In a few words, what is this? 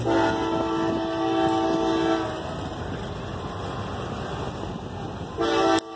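train horn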